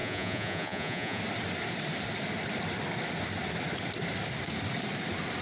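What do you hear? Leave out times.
Steady outdoor background noise, an even hiss, with a few faint light clicks.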